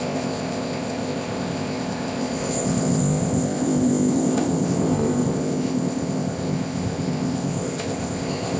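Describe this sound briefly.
Nova Bus LFS articulated city bus heard from inside the cabin as it drives.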